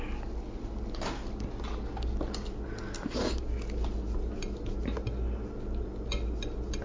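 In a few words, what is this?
chopsticks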